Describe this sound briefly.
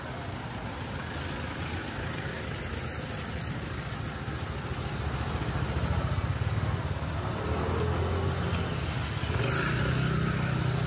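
Night-time city street ambience.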